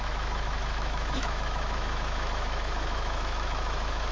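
Compact loader tractor's engine running steadily at low speed with a constant low drone, as the tractor eases straight back.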